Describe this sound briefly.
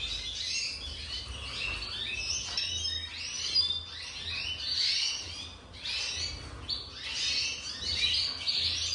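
Red siskin singing: a long, almost unbroken run of fast twittering, chattering phrases with brief pauses between them.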